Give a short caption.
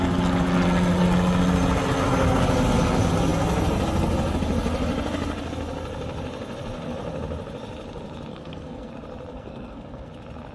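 Trophy truck race engines passing at speed: a loud engine note falls in pitch as one truck goes by and fades away.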